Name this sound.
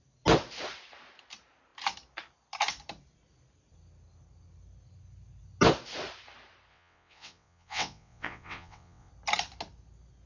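rifle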